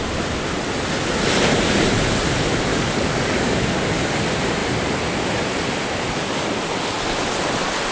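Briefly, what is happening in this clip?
Surf washing onto a sandy beach.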